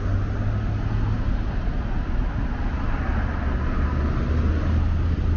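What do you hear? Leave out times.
City street traffic.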